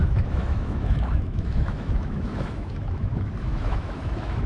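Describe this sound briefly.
Wind buffeting the microphone outdoors.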